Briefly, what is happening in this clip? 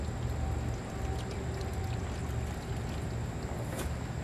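Water draining in a thin stream from a flood-damaged Yamaha R6 engine's crankcase and splashing into a metal tin can, a sign of water in the engine.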